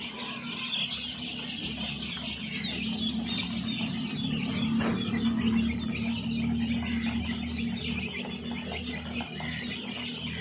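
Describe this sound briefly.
A large flock of day-old chicks peeping continuously, many high chirps overlapping into a steady chatter.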